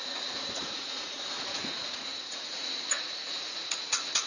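Single-wall corrugated pipe machine running: a steady whirring hiss with a thin high whine over it. Near the end, a regular clacking starts, about four times a second.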